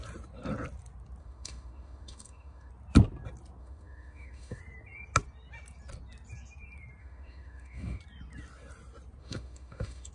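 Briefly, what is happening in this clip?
A knife slicing raw chicken breast into strips on a wooden cutting board.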